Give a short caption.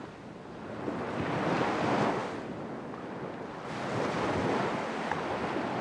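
Ocean surf breaking on a sandy beach.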